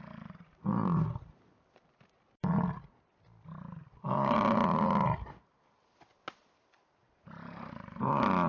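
Bison bellowing: three long bellows about four seconds apart. The first and last rise out of a lower rumble, and two short grunts come just before the middle one.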